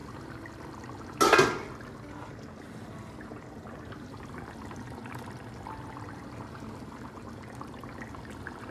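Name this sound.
simmering curry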